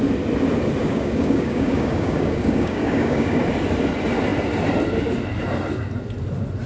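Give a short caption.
A steady mechanical rumble with faint steady tones and some voices underneath.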